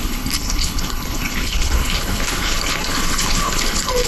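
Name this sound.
frying pan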